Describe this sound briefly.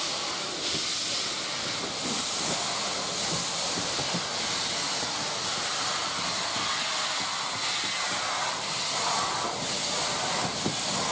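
Steam hissing steadily from SR 34028 Eddystone, a rebuilt Bulleid West Country class steam locomotive, as the train moves slowly.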